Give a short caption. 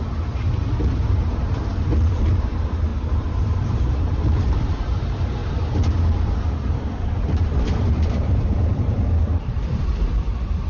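Steady low road and tyre rumble inside the cabin of an Olectra C9 electric coach cruising at highway speed.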